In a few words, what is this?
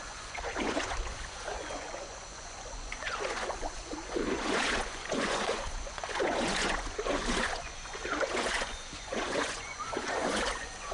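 wading footsteps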